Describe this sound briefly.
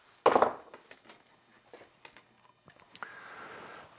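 Handling noises of a compound bow and hand tools at a workbench.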